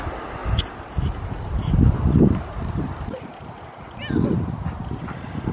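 Wind rumbling and buffeting on the microphone, swelling and fading unevenly, with a distant voice calling out about four seconds in.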